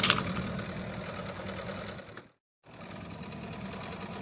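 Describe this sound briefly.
Car tyres rolling over and crushing brittle plastic toys, with bouts of sharp cracking and snapping over the low hum of the car's engine running. Brief silences break the bouts.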